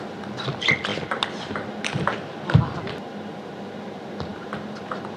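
Table tennis rally: the celluloid-type plastic ball clicking off rackets and the table in a quick irregular series of sharp ticks, with a heavier thump about two and a half seconds in. A steady low hum runs underneath.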